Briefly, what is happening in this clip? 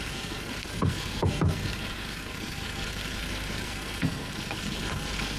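Three sharp knocks on a door.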